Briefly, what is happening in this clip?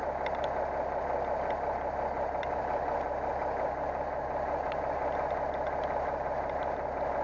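Engine of a big-tyred off-road truck built on a ZIL Bychok cab, running steadily as the truck crawls through mud.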